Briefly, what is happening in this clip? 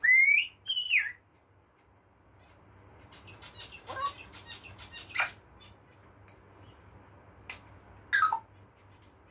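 African grey parrot making a string of short whistles, chirps and clicks.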